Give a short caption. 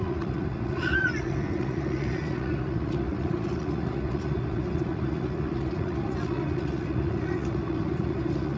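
Steady hum inside a parked Boeing 767's cabin, a low drone with a steady tone above it, typical of the aircraft's air-conditioning running at the gate.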